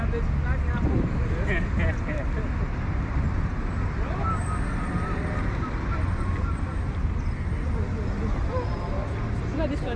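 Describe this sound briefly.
Busy city street traffic: a steady low rumble of passing cars and buses, with scattered snatches of passers-by's voices.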